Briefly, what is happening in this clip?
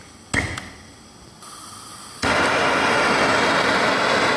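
Three sharp clicks.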